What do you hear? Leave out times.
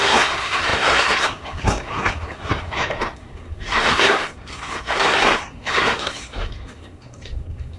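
Clear plastic bag rustling and crinkling in several bursts as chicken wings are dropped in and the bag is shaken to coat them in a dry seasoning mix.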